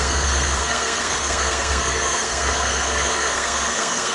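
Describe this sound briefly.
Vertical bandsaw running and cutting through aluminum plate, a steady machine noise with an uneven low rumble.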